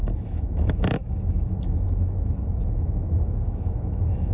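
Road noise inside a moving car's cabin: a steady low rumble, with a short burst of noise about a second in.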